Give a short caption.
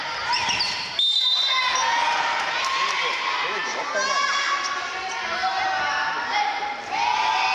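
Children shouting and calling out during a dodgeball game.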